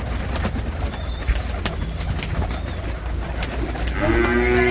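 Pigeons cooing with scattered clicks and scuffs of footsteps on dirt, and a single drawn-out call that rises and falls in pitch, lasting just over a second, about four seconds in.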